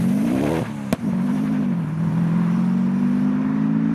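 LS V8-swapped Porsche Cayman accelerating away. The revs climb quickly, then drop with a single sharp crack about a second in, then rise slowly and steadily as it pulls off.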